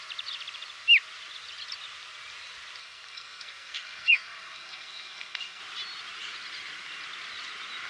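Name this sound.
lark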